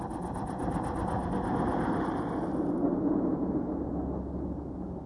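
A Volkswagen Golf driving past on a loose gravel road: tyre and engine noise builds for two or three seconds, then fades away.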